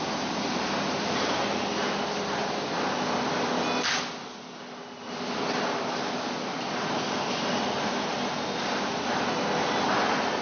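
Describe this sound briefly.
CNC router cutting grooves: a loud, steady whirring noise from the spindle and cutter.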